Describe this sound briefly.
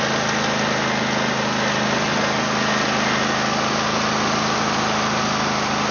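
Husqvarna riding lawn mower's engine running steadily, heard close up from the seat.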